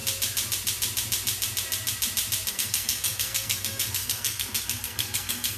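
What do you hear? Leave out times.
Laser tattoo-removal handpiece firing pulses into the skin.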